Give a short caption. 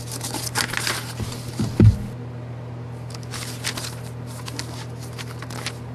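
Papers and a spiral notebook being gathered and handled on a wooden desk: scattered rustling and small clicks.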